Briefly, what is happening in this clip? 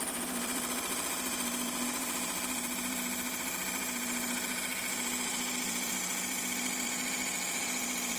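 McNaughton Center Saver coring blade in a steady plunge into a bowl blank spinning on a wood lathe: a continuous cutting hiss over the lathe motor's steady hum.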